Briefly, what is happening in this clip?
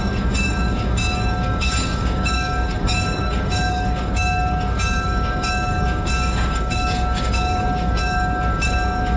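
Diesel locomotive cab ride.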